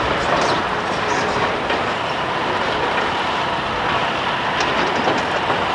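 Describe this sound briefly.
Hydraulic excavator running steadily while demolishing a brick building, with repeated sharp crashes and clanks of brick, timber and debris breaking and falling, a dozen or so spread through.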